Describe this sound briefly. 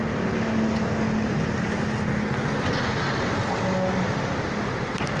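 Busy street traffic: car and motorcycle engines running.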